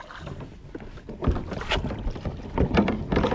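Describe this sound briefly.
Water sloshing and knocking against a kayak's hull in uneven bursts, with a few sharp knocks.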